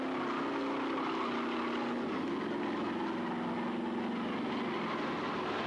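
Stock car race engines running together around the track, a steady droning note that sags in pitch and then picks up again about halfway through.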